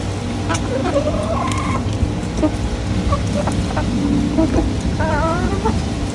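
Hens clucking as they feed on strawberries: several short calls, then one longer wavering call a little past four and a half seconds in.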